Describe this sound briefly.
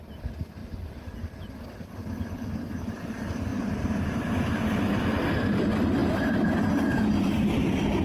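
Hi-rail Chevrolet pickup truck passing along the railroad track, its wheels rolling on the steel rails with a faint squeal.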